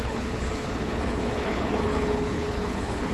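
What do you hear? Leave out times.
R143 subway train standing at an elevated platform, giving a steady hum with a faint whine over a low rumble.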